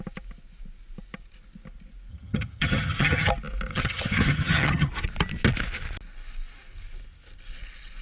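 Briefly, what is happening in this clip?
Skis sliding on groomed snow.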